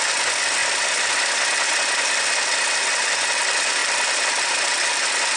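Ford 2.7 EcoBoost twin-turbo V6 idling steadily, with a faint steady high whine over the engine noise.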